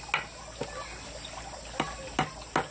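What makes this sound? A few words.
hand tool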